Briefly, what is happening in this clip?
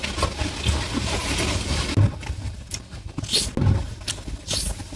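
A person eating close to the microphone.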